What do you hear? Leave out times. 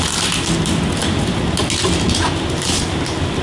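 Trading cards and foil pack wrappers being handled at a table: an irregular run of crinkles, rustles and small clicks over a steady low hum.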